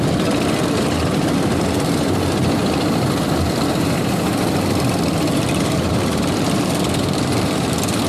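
Motorized fishing boat's engine running steadily at an even, unchanging level.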